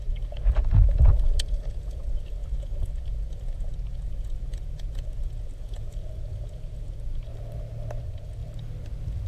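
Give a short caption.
Underwater sound as picked up by a camera in shallow water: a steady low rumble of moving water.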